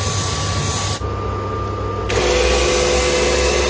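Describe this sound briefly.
A motor-driven cleaning machine running steadily: a low motor hum and a rushing hiss with a high, steady whine.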